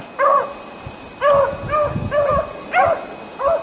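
Beagles giving tongue while running a rabbit in the snow: a string of short, arching yelps and bays, coming in quick clusters of two or three with brief gaps.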